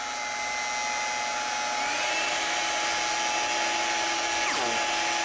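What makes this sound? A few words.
hair dryer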